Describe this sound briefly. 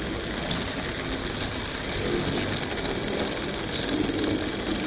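Tri-ang Hornby model diesel shunter and its train running on model railway track, heard from a wagon riding behind it. A steady whirring and rattling of the small electric motor and wheels on the rails, with a few sharper clicks.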